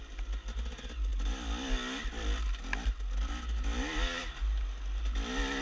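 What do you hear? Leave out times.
KTM enduro dirt bike engine, revved up and down again and again as the rider works the throttle through tight trail corners. Wind buffets the on-board camera microphone.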